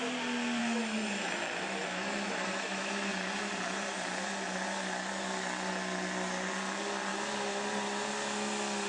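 Dodge Ram pickup's Cummins diesel engine running flat out under load, dragging a pulling sled. Its pitch drops a little over the first second and a half, then holds steady.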